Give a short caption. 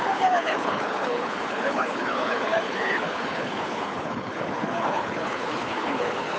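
A convoy of team cars passing close by on a country road, tyres and engines going by steadily, while the cars sound their horns.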